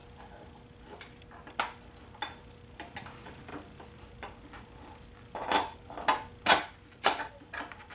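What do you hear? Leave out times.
Irregular metallic clinks and knocks as a small motorcycle's front wheel hub and drum-brake panel are worked onto the fork.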